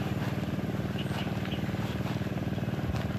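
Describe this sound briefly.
An engine running steadily at one speed.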